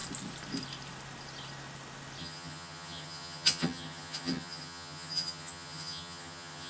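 A cat's springy toy being dragged and batted across a hardwood floor by a kitten. Its wire spring jingles and rattles on and off, with a few soft knocks and one sharper click about three and a half seconds in. A steady low hum runs underneath.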